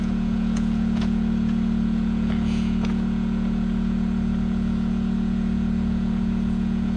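Generator engine running at a steady idle, a constant hum, with a few faint ticks over it about half a second in and again about two and a half seconds in.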